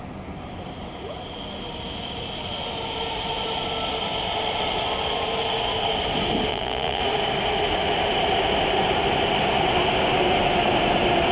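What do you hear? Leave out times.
W7 series Shinkansen train pulling into the platform and slowing: a loud rush of the passing train with a high steady whine, and lower tones that slide down in pitch as it brakes.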